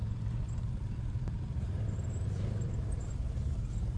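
Off-road buggy engines running steadily while driving: a continuous low rumble.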